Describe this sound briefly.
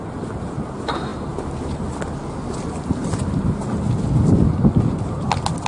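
Low, steady background rumble of a city street.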